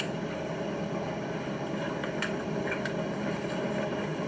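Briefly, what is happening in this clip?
A faint steady hum with a few short, faint clicks and knocks, as a plastic power plug is handled and pushed into its socket.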